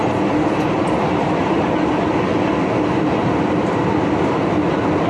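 MTR Tsuen Wan Line M-Train running steadily through a tunnel, heard from inside the carriage: an even rumble of wheels and running gear with a steady hum.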